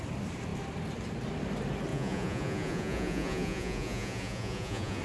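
Steady low running noise of a moving vehicle, without clear breaks or single loud events.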